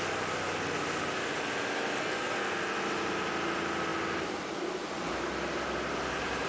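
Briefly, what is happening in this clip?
Motorboat engine running under way, with wind on the microphone and the rush of water along the hull.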